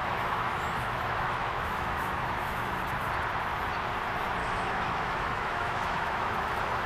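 Steady outdoor background noise with no single clear source, with two faint short high chirps about a second and four and a half seconds in.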